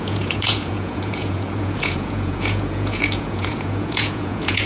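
Wooden pepper mill twisted by hand, grinding black peppercorns: a faint, irregular scatter of small crunches and cracks.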